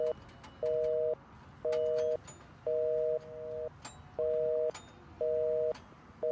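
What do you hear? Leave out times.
Telephone busy signal.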